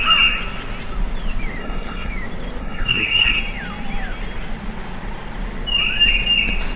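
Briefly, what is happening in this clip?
Spring birdsong.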